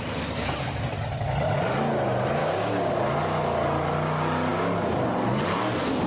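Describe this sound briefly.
Rock bouncer buggy engine revving hard over and over, its pitch rising and falling with each rev as it climbs.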